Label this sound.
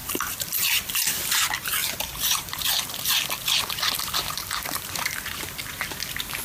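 dog chewing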